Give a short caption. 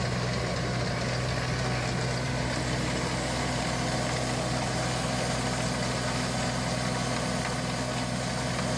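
Kioti CK35 compact tractor's diesel engine running steadily at working revs, powering a tractor-mounted chain trencher cutting through soil. Late on.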